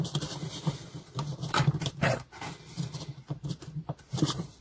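A few small clicks, taps and rustles of a small screwdriver and cables being handled at wiring terminals. The sharpest clicks come about two seconds in and again near the end.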